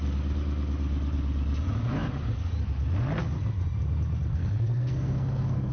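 Naturally aspirated LSX V8 in a Chevrolet Caprice idling, then blipped twice in quick rises and falls about two and three seconds in. Near the end it revs up and holds as the car pulls away.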